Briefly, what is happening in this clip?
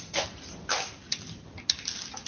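Soft clicks, taps and light scrapes of a screwdriver being taken up and set to the screws of a motorcycle's handlebar throttle housing.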